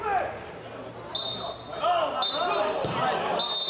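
Referee's whistle blown three times, two short blasts and then a long one that runs on: the full-time whistle ending the match. Voices call out under it.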